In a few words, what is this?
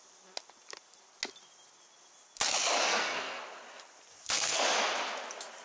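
handgun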